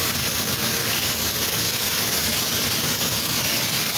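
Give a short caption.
Steady, loud rushing noise with no breaks, typical of the fans and snow-making blowers running in an indoor snow hall.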